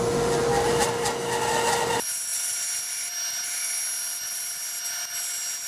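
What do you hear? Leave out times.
Woodworking machines milling a walnut board: a jointer runs with its motor humming as the board is face-jointed.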